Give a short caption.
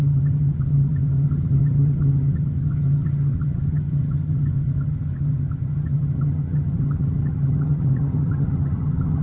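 Steady low rumble of a vehicle travelling at road speed.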